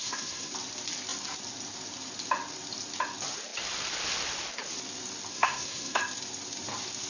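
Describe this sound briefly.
Onion, garlic, ginger and chili sizzling in hot oil in a non-stick wok, stirred with a wooden spatula that gives scattered taps and scrapes.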